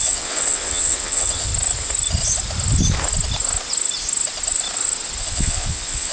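An insect chirping in a steady high-pitched pulse about twice a second, over footsteps on a dirt track and low thumps of wind or camera handling, the loudest about three seconds in.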